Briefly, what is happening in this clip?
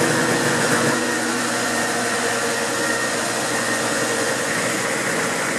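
Honda NSR250R MC21's two-stroke V-twin running on a dynamometer.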